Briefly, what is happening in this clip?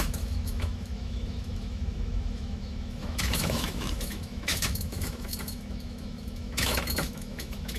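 Ignition keys jangling and clicking several times, in short separate bursts, as the key is turned off, over a steady low hum.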